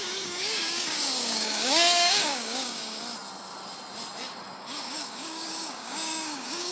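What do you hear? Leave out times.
Small nitro engine of a Losi 2.0 RC buggy being driven hard, revving up and down again and again. Its pitch keeps climbing and dropping with the throttle, with a few short lifts off the gas.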